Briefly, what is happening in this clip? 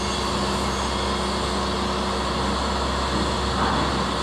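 Heavy diesel machinery running steadily, a continuous engine hum with a low drone, as the heavy-lift gear moves a 75-tonne workboat for launching.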